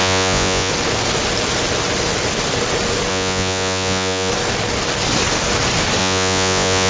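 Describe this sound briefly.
Beef slices and garlic sizzling steadily in a hot oiled grill pan, with a faint steady tone underneath.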